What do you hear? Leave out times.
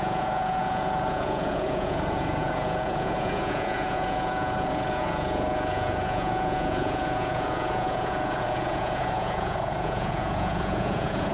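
Eurocopter AS365 Dauphin helicopter hovering low and turning in place, its main rotor, turbines and fenestron tail fan running with a loud, steady whine.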